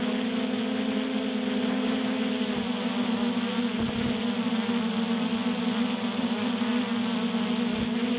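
Multirotor drone's motors and propellers buzzing steadily in flight: a constant low hum with a slight waver in pitch.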